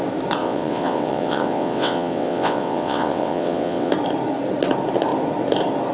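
Close-miked chewing of natural slate pencil: about ten sharp, scattered crunches over a steady background hiss.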